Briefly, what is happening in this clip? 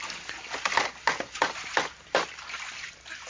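Cleaver chopping chicken feet on a wooden chopping board.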